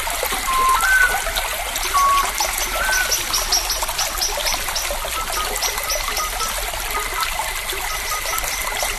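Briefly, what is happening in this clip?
Steady trickle of running water, with small birds chirping now and then.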